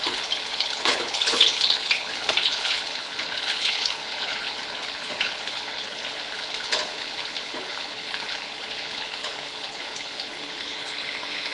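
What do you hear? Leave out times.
Batter-coated chapati pieces deep-frying in hot oil in a steel pot, with steady sizzling and crackling and a few clinks of a wire skimmer as the pieces are turned.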